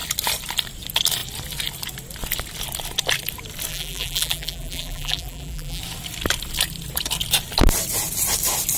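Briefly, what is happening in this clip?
Wet, fibrous palmyra palm fruit being squeezed by hand and rubbed against a plastic colander's mesh to force the pulp through.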